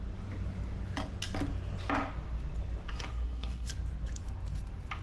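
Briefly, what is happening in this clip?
Scattered light metallic clicks and clinks of tools and bicycle parts being handled.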